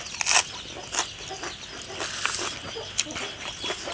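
Crunching as crisp raw vegetables are bitten and chewed close to the microphone. Several sharp crunches, the loudest about half a second in.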